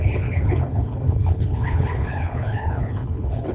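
A chicken calling in the background: a short call early on, then a longer wavering call from about one and a half seconds in, over a steady low rumble.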